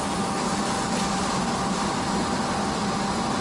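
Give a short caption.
Steady mechanical background hum.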